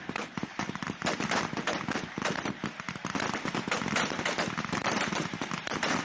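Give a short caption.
Rifle fire from many shooters along a firing line.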